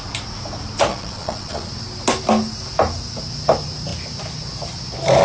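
Scattered light clicks and knocks of plastic PVC pipe sections being handled and fitted into the frame of a hydroponic rack, over a steady high-pitched insect chirring. A loud rushing noise starts suddenly near the end.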